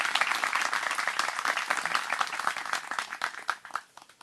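Audience applauding, many hands clapping at once, dying away about four seconds in.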